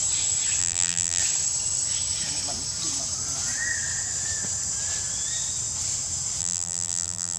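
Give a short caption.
Insects droning in a steady high pitch.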